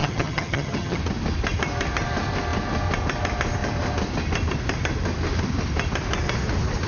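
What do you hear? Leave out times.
Coal hopper cars of a freight train rolling past, a steady rumble with the wheels clicking over rail joints.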